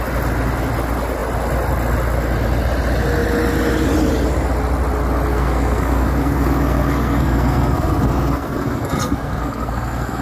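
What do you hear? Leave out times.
John Deere 4230 tractor's six-cylinder diesel engine running steadily as the tractor is driven slowly.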